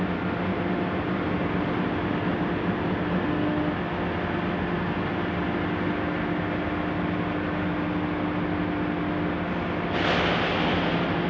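Heavy-plate cut-to-length line running: a steady drone from its electric geared drive motors and cardan-shaft-driven levelling rolls, with several steady tones. About ten seconds in a louder rushing noise rises over it for over a second.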